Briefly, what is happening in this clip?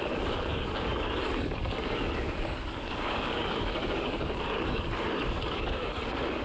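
Mountain bike ridden at speed down a dirt trail: continuous tyre and trail noise from the bike rolling over the ground, swelling and easing with the terrain, mixed with wind rushing over the microphone.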